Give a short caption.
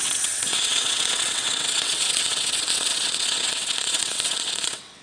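MIG welder arc crackling and hissing while welding 5 mm steel bulkhead plate, in two runs.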